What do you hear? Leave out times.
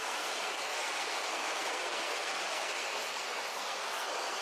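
Small waves washing onto the shore.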